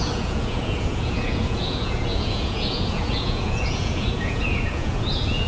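Birds chirping on and off over a steady low rumble of outdoor background noise.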